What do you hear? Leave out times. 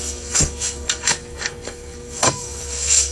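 Small metal carburetor parts and hand tools clinking and clicking as they are handled.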